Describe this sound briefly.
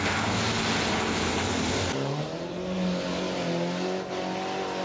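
Off-road 4x4 engine revving hard through deep mud.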